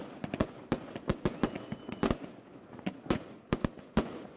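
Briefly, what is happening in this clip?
Aerial fireworks going off in a dense barrage.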